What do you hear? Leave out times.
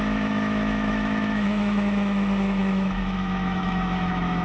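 Motorcycle engine running at a steady cruise under a rush of wind and road noise.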